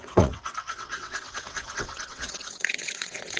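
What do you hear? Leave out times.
Teeth being brushed with a manual toothbrush: quick, scratchy back-and-forth scrubbing.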